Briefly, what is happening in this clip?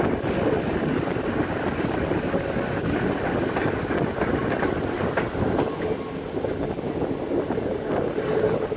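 Pt47 steam locomotive hauling a passenger train: steady running noise with the wheels clicking over rail joints.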